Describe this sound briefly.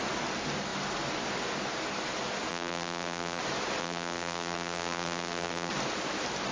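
Steady heavy rain, an even hiss of downpour.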